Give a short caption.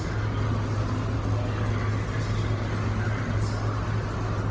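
Steady low hum and background room noise of a gym, with a few faint light ticks scattered through.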